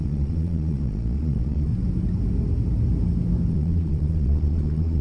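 Airliner cabin noise at a window seat during the descent to land: a steady low rumble of the engines and airflow, with a faint steady hum.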